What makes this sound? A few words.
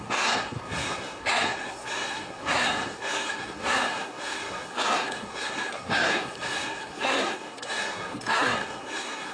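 breathing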